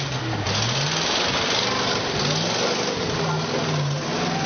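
Off-road truck engine revving under load, its pitch dipping and climbing again several times.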